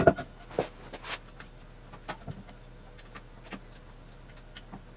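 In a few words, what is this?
power tool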